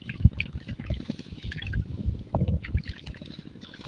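Shallow river water splashing and trickling softly as a gill net and its rope are pulled by hand, with a few light knocks from handling.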